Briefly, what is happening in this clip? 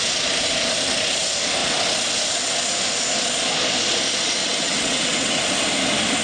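Twin-turboprop commuter plane (Let L-410 Turbolet type) taxiing on a dirt airstrip with both engines running: a steady, unchanging turbine whine over propeller noise.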